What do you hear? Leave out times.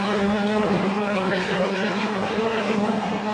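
A pack of four-cylinder stock cars racing, many engines running at once, their pitch repeatedly rising and falling as they accelerate down the straights and lift for the turns.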